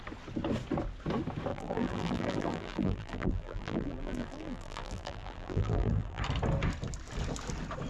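Water slapping against a small open boat's hull in irregular thumps and knocks, several a second, as the boat rocks at sea.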